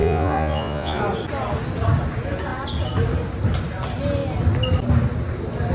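Badminton rally in a large gym: a few sharp racket-on-shuttlecock hits, with short high squeaks of sneakers on the hardwood court in between.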